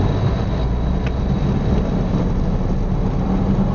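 Steady low rumble of a car driving on a dirt road, heard from inside the cabin: engine and tyre noise.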